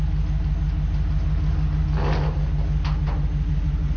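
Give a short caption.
Pickup truck engine running steadily at low revs as the lifted truck is driven down off a flatbed trailer, with several short knocks and clunks along the way.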